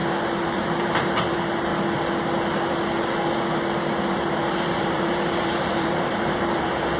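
Steady interior hum of a Bombardier Flexity Outlook low-floor streetcar: its ventilation and electrical equipment run as one constant tone over an even rush, with two faint clicks about a second in.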